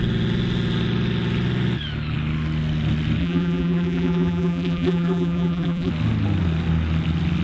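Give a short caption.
John Deere 4240's turbocharged six-cylinder diesel working hard under the load of a four-furrow plough.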